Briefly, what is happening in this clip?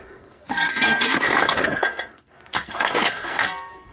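A steel shovel scraping into rocky gravel and dumping scoops of dirt and stones onto a quarter-inch classifier screen over a bucket, the stones clinking and rattling on the metal mesh. This happens several times.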